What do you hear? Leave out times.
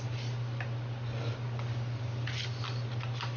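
A steady low hum throughout.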